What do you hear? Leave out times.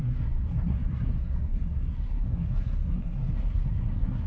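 Car driving slowly, heard from inside: a steady low rumble of engine and tyres on the road.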